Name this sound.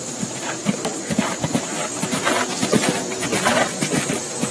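horse hooves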